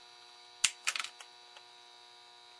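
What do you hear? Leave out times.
Steady, faint electrical hum with a few light clicks.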